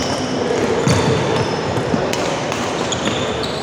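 Badminton rackets hitting a shuttlecock during a doubles rally: several sharp hits, the loudest about a second in, with short squeaks of shoes on the court floor between them.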